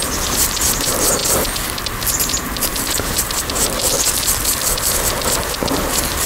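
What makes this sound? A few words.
footsteps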